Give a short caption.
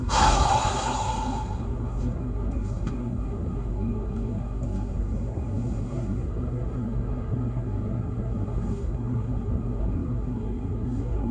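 Steady low hum inside a car cabin.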